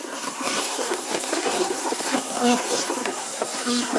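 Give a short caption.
Hollow-chisel mortiser cutting mortises in a wooden door stile.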